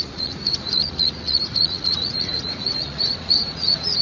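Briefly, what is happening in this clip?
A crowd of newly hatched Welsh Harlequin ducklings peeping without pause, many short high chirps overlapping.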